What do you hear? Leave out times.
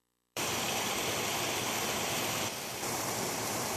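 Muddy floodwater rushing over a concrete road crossing and churning in rapids below, a steady roar of water.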